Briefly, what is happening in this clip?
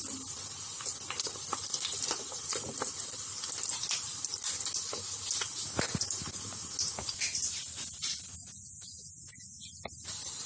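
Olive oil deep-frying balls of lachha semai pitha, sizzling with a steady hiss and many sharp crackling pops.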